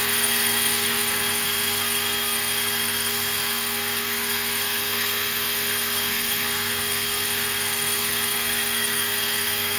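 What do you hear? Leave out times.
DeWalt cordless drill driving the shaft of a home-made lathe milling attachment, running at a steady speed.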